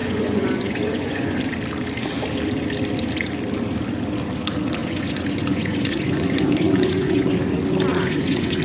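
Water from a garden hose pouring steadily into an above-ground pool as it fills.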